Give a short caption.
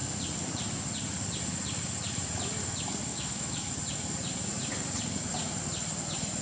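Outdoor ambience.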